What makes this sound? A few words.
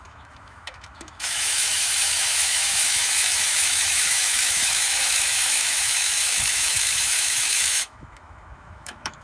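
power ratchet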